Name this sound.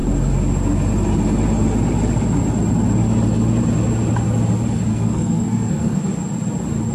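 engine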